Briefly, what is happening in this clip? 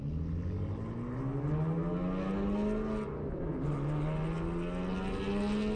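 2022 Ford Shelby GT500's supercharged 5.2-litre V8, heard from inside the cabin, accelerating out of the pit lane.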